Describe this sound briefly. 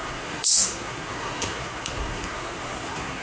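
Plastic LEGO pieces being handled and pressed together: irregular small clicks and clatters.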